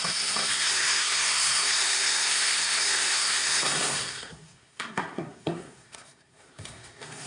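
Cordless electric screwdriver running for about four seconds as it drives in screws, then stopping. A few short clicks follow about a second later.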